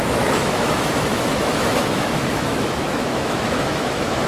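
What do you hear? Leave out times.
Ocean surf.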